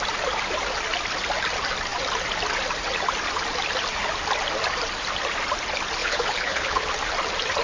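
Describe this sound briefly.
River water flowing calmly downstream: a steady, even sound of running water with no change throughout.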